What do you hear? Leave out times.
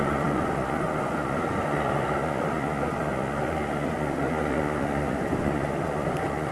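Kubota DC-35 combine harvester running steadily under load as it cuts and threshes rice: engine and threshing machinery in one even mechanical noise.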